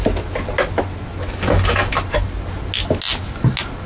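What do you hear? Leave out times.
Scattered clicks and knocks of a pair of steel Baoding balls being picked up and handled.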